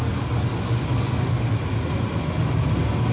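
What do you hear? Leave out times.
Cummins ISL9 diesel engine of a NABI 40-SFW transit bus heard from on board while the bus is driven.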